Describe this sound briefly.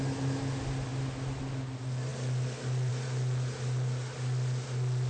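The twin outboard motors of a small survey boat running at speed: a steady low drone over rushing water and spray.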